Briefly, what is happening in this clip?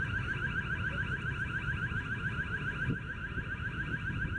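Railway level-crossing warning alarm sounding continuously from the signal post's horn loudspeaker: a loud, fast and even pulsing ring, the signal that a train is approaching and the crossing is closed. A low rumble of idling traffic lies underneath.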